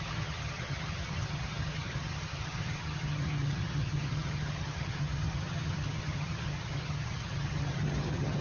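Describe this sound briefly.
Thunderstorm: steady rain hissing.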